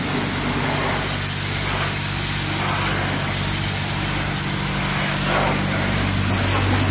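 A self-service car wash's high-pressure washer: the pump runs with a steady low hum while the water jet hisses against a car's bodywork.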